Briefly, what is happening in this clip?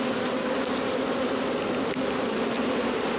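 A honey bee colony buzzing over its opened brood box, a steady dense hum, with a couple of faint sharp clicks.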